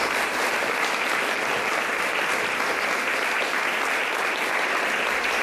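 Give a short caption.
Audience applauding in a hall.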